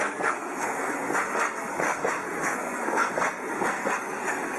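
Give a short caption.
A long freight train of covered hopper wagons rolling past close by: a steady loud rumble with a rapid, continuous clatter of wheels passing over rail joints.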